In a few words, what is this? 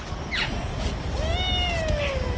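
cat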